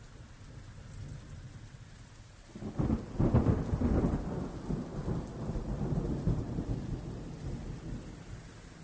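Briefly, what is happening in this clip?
Thunderstorm.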